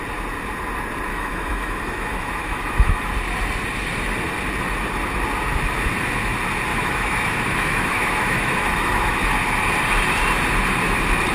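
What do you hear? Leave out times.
Downhill longboards rolling fast on asphalt with rushing wind, a steady noise that grows gradually louder as the boards pick up speed.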